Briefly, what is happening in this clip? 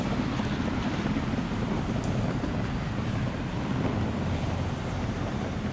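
Steady wind noise on the microphone of a moving rider, mixed with the rumble of small wheels rolling over rough concrete.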